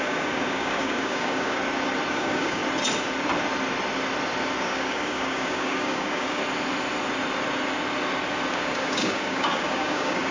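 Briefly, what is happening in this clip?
Steady hum of powered industrial machinery, several constant tones over a noisy drone.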